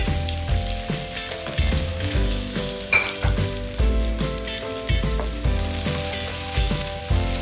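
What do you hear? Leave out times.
Sliced red onions and garlic sizzling in hot oil in a wok, stirred with a wooden spoon.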